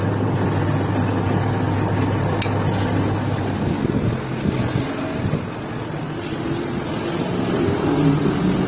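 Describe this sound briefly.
Metal lathe running in a workshop, a steady low motor hum.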